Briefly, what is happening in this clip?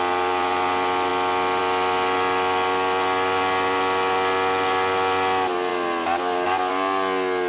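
Racing motorcycle engine running at high revs on track, heard from an onboard camera with wind rush.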